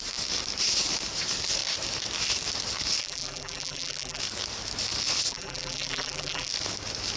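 Circular knitting needles clicking and wool yarn rustling as stitches are worked by hand, purling along the row; the ticks come irregularly, several a second, with soft rustling in between.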